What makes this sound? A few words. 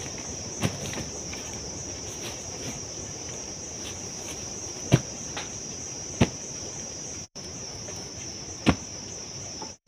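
insects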